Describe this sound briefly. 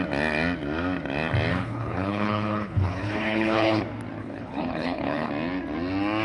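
Desert Aircraft DA-120 twin-cylinder two-stroke gas engine on a 3DHS Demonstrator RC aerobatic plane, its pitch rising and falling as the throttle is worked through 3D manoeuvres and the plane passes close.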